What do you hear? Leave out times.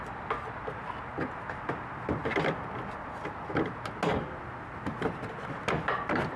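Irregular clacks and knocks of a plastic under-engine splash panel being handled and pushed into place under the vehicle.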